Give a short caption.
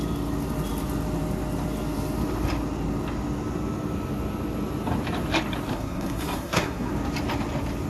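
JCB backhoe loader's diesel engine running steadily under hydraulic load as the rear bucket digs and drags through brush, with scattered sharp knocks from the bucket and arm working.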